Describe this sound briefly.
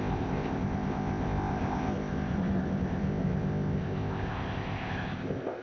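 Kiha 37 and Kiha 30 diesel railcars pulling out and running past close by: a loud, steady engine and running noise with low engine tones.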